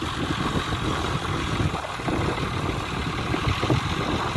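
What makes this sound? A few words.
tractor engine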